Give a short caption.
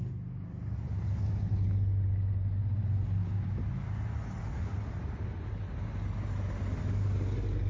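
Engines of a police touring motorcycle and antique police cruisers running at walking pace as they pass close by. The result is a steady low rumble that swells and eases slightly as each vehicle goes by.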